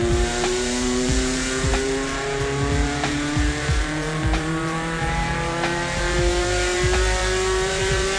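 Nissan race car's engine pulling under load on a chassis dyno during a base run, its pitch climbing slowly and evenly as revs rise from about 3,300 to 5,600 rpm. A light tick recurs about once a second underneath.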